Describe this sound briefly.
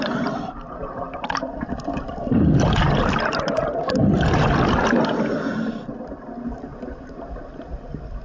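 Scuba diver breathing through a regulator underwater.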